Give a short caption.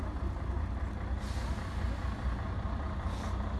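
A heavy vehicle running with a steady low rumble.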